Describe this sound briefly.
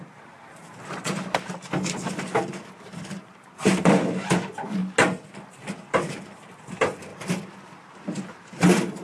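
Metal vending-machine cabinet being wrenched and pried off a brick wall: faint, irregular knocks, clanks and creaks.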